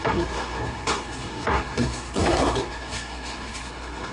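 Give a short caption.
Kitchen clatter: scattered knocks and clinks of dishes and cupboards being handled, about a dozen separate strikes.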